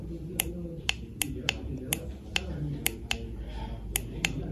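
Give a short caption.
Sharp clicks of the push buttons on a wireless intercom belt pack, pressed over and over at an uneven pace while its menus are stepped through.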